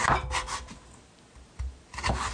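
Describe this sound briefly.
A kitchen knife cutting carrot strips on a wooden chopping board, a few separate strokes.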